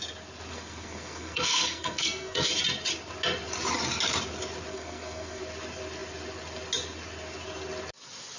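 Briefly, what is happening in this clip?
A steel ladle stirring chickpeas in an aluminium pot, scraping and clinking against the metal in irregular bunches over a steady hiss from the cooking pot.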